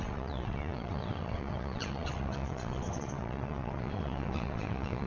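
Mitsubishi Electric mini-split heat pump outdoor unit with a rotary compressor, running with a steady low hum. Birds call faintly in the background.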